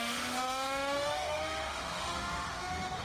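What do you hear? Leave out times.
Several performance cars accelerate away one after another, their engines revving hard, the pitch climbing and dropping again and again through gear changes and throttle blips. Tyres squeal during burnouts at several points.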